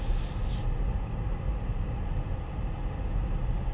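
The Corvette Grand Sport's 6.2-litre LT1 V8 running as the car rolls slowly, a steady low rumble heard from inside the cabin, with a short hiss in the first second.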